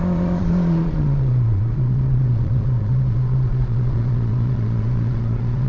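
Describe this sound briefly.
Turbocharged Honda K20 four-cylinder engine of an Acura RSX Type-S under way.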